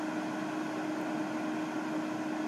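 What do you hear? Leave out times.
Fire engine's diesel engine running steadily, a constant hum over an even rushing noise.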